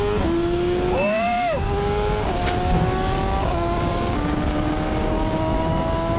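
2023 BMW M1000RR inline-four engine through a full titanium exhaust with the catalytic converter removed, pulling hard in gear: its pitch climbs steadily and drops abruptly at several quick upshifts. About a second in, the engine revs up sharply and falls back.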